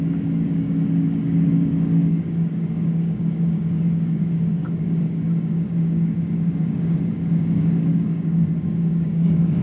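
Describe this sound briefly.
Cabin noise of a Boeing 767-300ER climbing after takeoff: the steady drone of its turbofan engines and rushing air, with a low steady hum.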